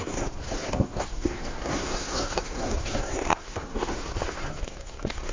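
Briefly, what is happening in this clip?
Close-miked eating of roast chicken: crisp skin and meat torn apart and chewed, making a dense run of crunches and crackles, with crinkling of the foil the chicken sits on.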